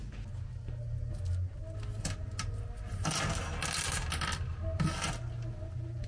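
Household clicks and light clattering, like small hard objects being handled, over a low steady hum. A burst of sharp knocks comes about three to four and a half seconds in, with one more a second later.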